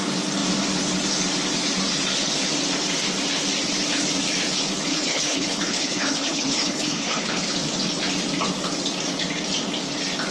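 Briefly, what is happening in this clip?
Food frying in hot oil in a pan on the stove: a steady loud sizzle with dense fine crackling.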